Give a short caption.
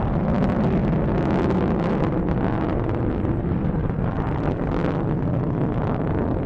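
Delta II 7920 rocket's main engine and strap-on solid motors during liftoff and climb.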